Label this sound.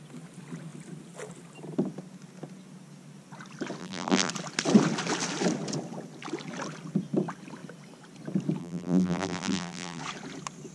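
kayak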